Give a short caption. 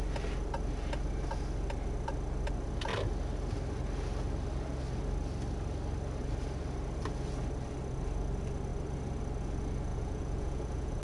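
Inside a car's cabin during a slow reverse parallel park: the engine runs low and steady under a faint, regular ticking of the turn-signal indicator.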